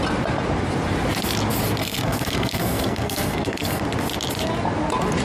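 Aerosol spray-paint can hissing in a quick run of short bursts as white streaks are laid down, over a steady background of city street noise.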